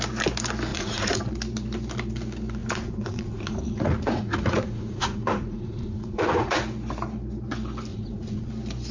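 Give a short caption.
Handling of a Panini Limited trading-card pack: cardboard and foil packaging opened, with a run of light clicks, taps and rustles as it is handled and the cards are slid out.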